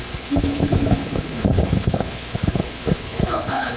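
Handling noise from a handheld microphone: a rapid run of dull low bumps and rubs lasting about two and a half seconds, then a voice starting near the end.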